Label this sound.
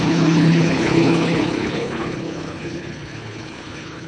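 vehicle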